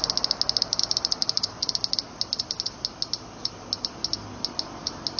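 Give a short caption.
A cicada calling from a tree trunk.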